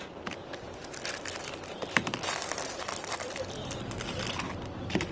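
Packaging being handled while a knife is unboxed: irregular crinkling and rustling with small clicks and taps, busiest around the middle.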